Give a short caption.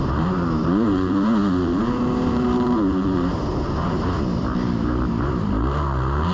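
Motocross bike engine revving hard and backing off again and again.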